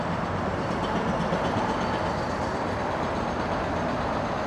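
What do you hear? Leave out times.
Steady drone of motor traffic, with no single vehicle or event standing out.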